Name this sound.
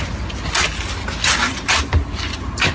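footsteps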